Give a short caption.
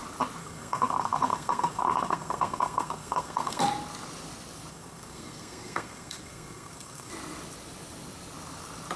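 Two sharp clicks.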